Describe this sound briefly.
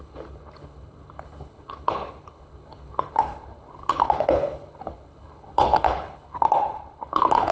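Close-up crunching and chewing of hard roasted slate pieces.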